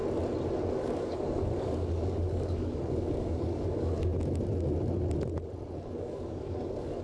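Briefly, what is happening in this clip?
Riding noise from a bicycle-mounted action camera at about 25 km/h: a steady low rumble of wind on the microphone and tyres on the road.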